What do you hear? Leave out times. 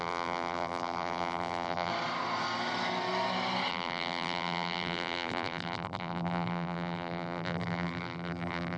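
Race car engines of a sedan and a pickup truck running hard around a dirt oval, their engine pitch rising and falling several times through the turns.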